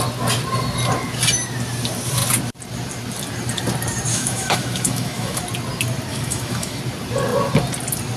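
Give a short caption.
Saucy chicken barbecue pieces being poured and pressed onto rice on a wooden plate: faint wet squelches, small plops and clicks over a low steady hum.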